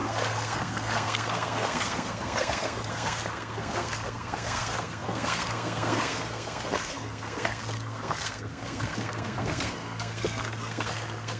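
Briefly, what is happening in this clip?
Boat engine running with a steady low drone that fades and returns in stretches, over a continuous rush of waves and wind on the microphone.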